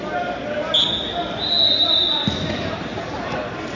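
A shrill whistle: a short blast, then a longer one lasting over a second, over crowd chatter in a gym hall. There is a thump partway through.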